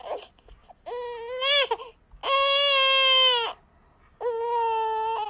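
An infant crying: four drawn-out wails of about a second each, with short breaths between them.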